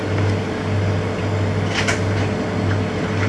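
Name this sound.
machine hum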